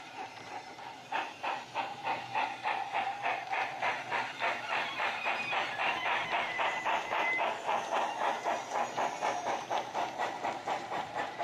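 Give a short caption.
Wheeltappers DCC sound decoder in a Hornby OO-gauge 'Princess Elizabeth' model steam locomotive, played through a small megabass speaker.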